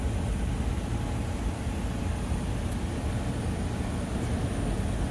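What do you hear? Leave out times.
Steady low road rumble inside the cab of a vehicle cruising at highway speed.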